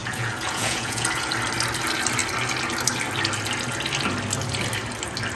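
Automatic transmission fluid pouring in a steady stream from a tipped transmission pan into a drain tray, splashing into the fluid already collected there.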